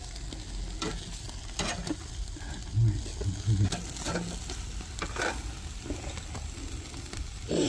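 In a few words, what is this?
grilling food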